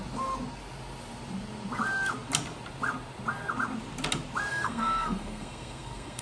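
Prusa XL 3D printer running a print: its stepper motors give short whines, each a fraction of a second, as the print head makes quick moves, over a low steady hum. A few sharp clicks, the loudest a little under two and a half seconds in.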